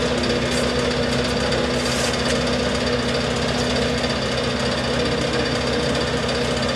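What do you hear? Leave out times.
Steady machine noise: a constant hum with a fast, even rattle underneath.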